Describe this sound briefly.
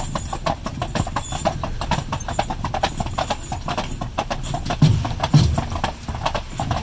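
A pair of carriage horses walking on a paved road, their hooves clip-clopping in a steady, even rhythm.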